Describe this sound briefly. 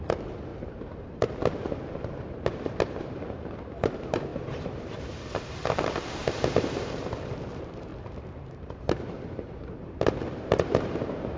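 Aerial fireworks display.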